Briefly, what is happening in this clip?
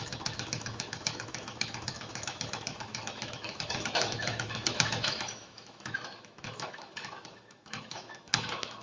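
Speed bag being punched rapidly so it rebounds off its round overhead platform: a fast, continuous rattle of strikes.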